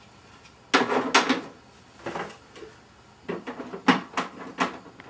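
Empty plastic trays of a round food dehydrator being set onto the stack: short knocks and clatters of plastic on plastic, one group about a second in and several more near the end.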